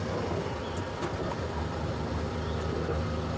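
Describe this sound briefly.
Kawasaki Mule Pro-FXT side-by-side's three-cylinder petrol engine running as the machine drives along a dirt trail, heard from the cab.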